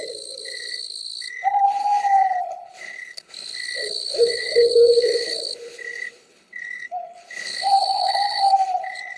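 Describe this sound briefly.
Night-time nature ambience.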